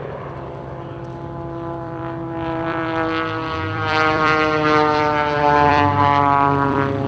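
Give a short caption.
MX-2 aerobatic aircraft flying past, its propeller engine note loudest mid-way and falling steadily in pitch as it goes by, over a steady low engine hum.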